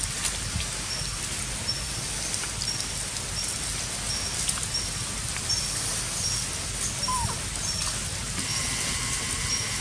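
Outdoor ambience: a short, high chirp repeating about twice a second over a low steady rumble, with a few soft clicks and one brief squeak near the end.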